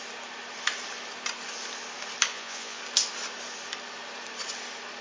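Small plastic wire connectors and cables being handled and pushed into a CNC controller board's sockets: about half a dozen short, sharp clicks and taps spread over a few seconds, over a faint steady hum.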